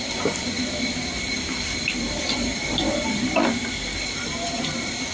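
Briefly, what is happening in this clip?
Beef kababs frying in hot oil in a pan, sizzling and bubbling steadily, with several sharp taps of a wooden spatula against the pan.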